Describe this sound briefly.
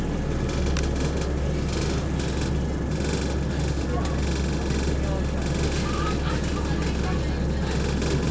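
Running noise inside a Southern class 171 diesel multiple unit on the move: a steady low drone from the underfloor diesel engine under rumbling wheel and track noise.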